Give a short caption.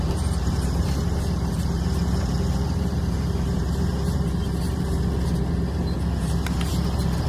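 Bulldozer's diesel engine running steadily, a constant low drone.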